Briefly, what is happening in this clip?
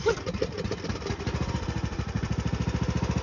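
John Deere E110 lawn tractor engine starting.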